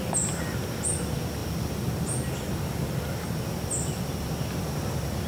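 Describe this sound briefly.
Woodland ambience: a steady high-pitched insect drone, with short high bird chirps now and then, over a low steady rumble.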